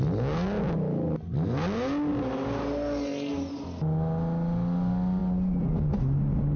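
Turbocharged Nissan 370Z's V6 exhaust under hard acceleration: the engine revs up and down, breaks briefly, climbs again, then runs at a steady pitch. The car has a bad exhaust leak and its old downpipes, before the new ones are fitted.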